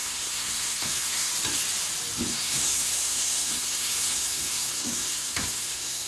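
Chicken pieces and chopped tomatoes sizzling steadily in hot oil in a metal pan while being stirred with a wooden spatula, which scrapes and knocks against the pan now and then.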